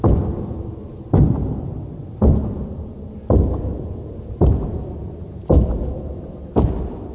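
Honour guards' boots striking the floor in unison in a slow ceremonial march, seven heavy footfalls about a second apart, each echoing in a large hall.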